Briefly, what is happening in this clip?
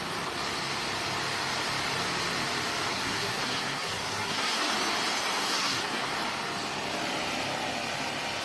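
Railway switch tamping machine working a turnout: its diesel engine and hydraulics run steadily and loudly.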